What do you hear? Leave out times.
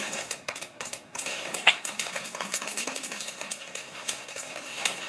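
Toy poodle attacking a plastic Operation game board, its claws and teeth scratching and clattering.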